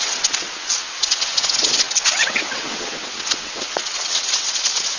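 Loose gravel and small stones clattering in quick, irregular clicks as creek-bed dirt is scooped by hand into a bucket.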